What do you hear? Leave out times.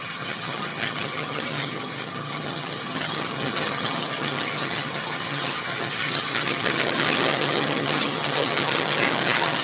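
LEGO City Freight Train (60336) running on plastic track: its battery-powered train motor hums while the wheels rattle over the plastic rails.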